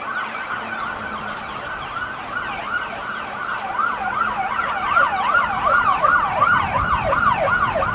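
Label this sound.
siren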